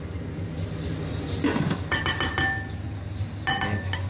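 Several short ringing clinks of kitchenware being handled, a glass pot lid and ceramic bowls, in three clusters: about one and a half seconds in, around two seconds in, and near the end.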